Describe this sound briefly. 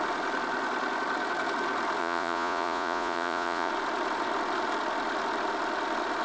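A Bernina sewing machine stitching steadily at an even speed, edge-stitching a folded hem down.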